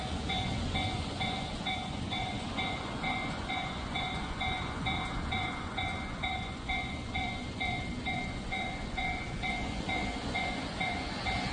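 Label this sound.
crossing bell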